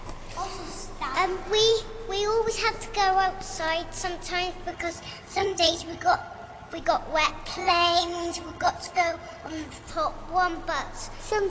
Sports hall with 1/2W